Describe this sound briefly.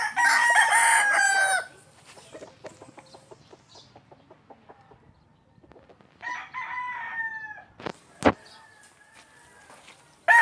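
Rooster crowing again and again.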